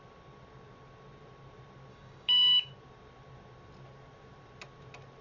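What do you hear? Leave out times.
IBM PS/2 Model 30 booting.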